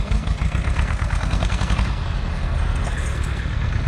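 Tractor diesel engine idling with a steady, fast low pulsing beat.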